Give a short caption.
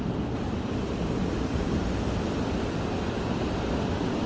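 Hurricane wind heard from inside a house: a dense, steady, deep rushing that swells slightly now and then.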